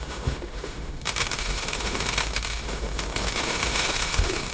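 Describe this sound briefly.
Small plastic bags of sprinkles and foam beads crinkling as they are handled and poured, with scattered sharp clicks of beads landing on a hard glossy tabletop.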